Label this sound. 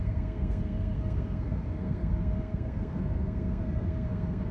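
bus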